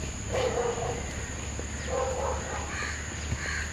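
Two short, harsh animal calls about a second and a half apart, followed by fainter, higher calls near the end.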